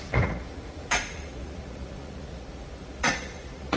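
Hinged upholstered seat panels on a boat being closed and pressed into place: a dull thump, then a few sharp clicks spread over the next three seconds, over a steady low hum.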